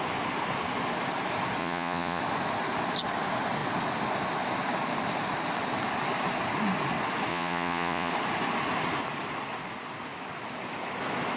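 Small waterfall pouring over rocks into a shallow pool: steady rushing, splashing water, briefly softer about nine seconds in.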